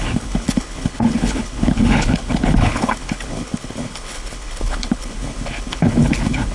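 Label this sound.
ice axe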